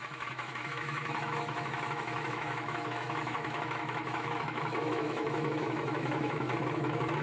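Live Chhau dance accompaniment: a shehnai reed pipe holding long, buzzing notes over drums, with one loud strike near the end.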